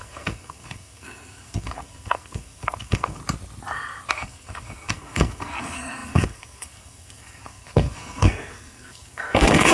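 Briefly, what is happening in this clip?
Handling noises: scattered small clicks and knocks.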